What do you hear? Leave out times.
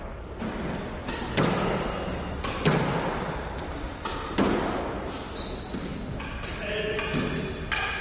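Squash ball being struck by racquets and smacking off the court walls during a rally.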